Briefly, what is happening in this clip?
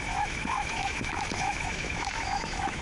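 Frog chorus.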